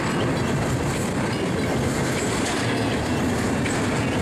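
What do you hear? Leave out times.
Double-stack intermodal well cars rolling past close by: a steady, loud rumble of steel wheels on rail, with occasional sharp clicks.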